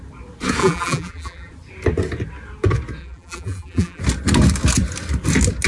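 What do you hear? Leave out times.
A run of irregular knocks, clunks and rustling as parts and things on a workbench are handled and set down.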